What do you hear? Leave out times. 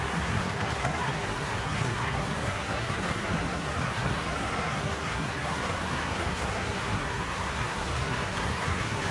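Shallow creek water flowing steadily over and around rocks, an even rush with no change.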